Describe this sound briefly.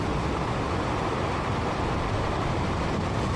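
Ocean surf washing up on a sand beach, with wind buffeting the microphone. The waves swell louder and ease off several times.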